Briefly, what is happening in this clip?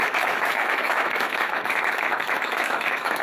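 Audience applauding, many hands clapping together.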